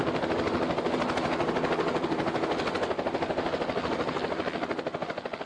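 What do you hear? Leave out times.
Helicopter flying past.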